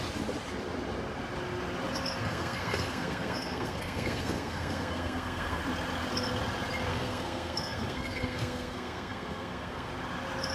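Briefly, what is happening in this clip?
A train approaching and passing through the station.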